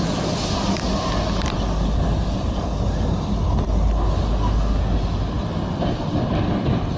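Small steam locomotive moving slowly along the track, a steady low rumble with a couple of sharp clicks.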